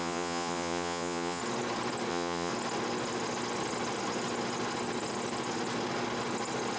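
Atlas metal lathe running steadily with a small end mill in its spindle, milling a keyway into an oiled metal workpiece held in the lathe's milling attachment: the motor and drive hum along with the continuous rasp of the cutter.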